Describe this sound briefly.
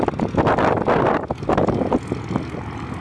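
Engine noise of a C-5M Super Galaxy's four turbofans on final approach.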